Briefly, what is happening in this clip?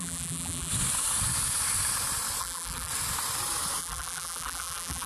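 Solar-powered paddle wheel aerator churning pond water: a steady hiss of splashing spray from the turning paddle wheel.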